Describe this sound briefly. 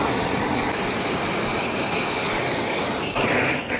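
Gas torch flame hissing steadily as it singes the hair off a cow's head.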